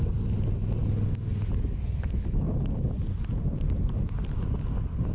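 Strong gusty wind buffeting the phone's microphone in a thunderstorm downpour, a loud steady low rumble that flutters without letup. Scattered sharp ticks run through it.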